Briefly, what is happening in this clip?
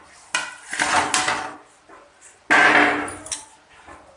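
Metal spatula and steel plate clattering and scraping against a steel kadai as fried fish pieces are pushed into curry gravy. It comes as a series of separate clanks and scrapes.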